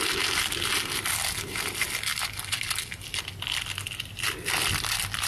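Small clear plastic bag crinkling faintly as it is handled, with irregular light crackles, as the screw is taken out of it.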